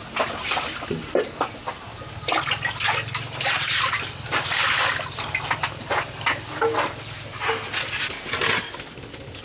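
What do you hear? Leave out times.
Water splashing and sloshing in several bouts as pieces of cut catfish are washed by hand in a plastic basin, with scattered clicks and knocks between.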